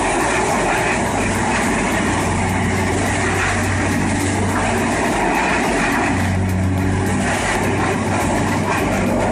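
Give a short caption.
Morbark 1300 tub grinder running steadily under load, grinding brush and wood debris, with a constant low engine hum under the grinding noise.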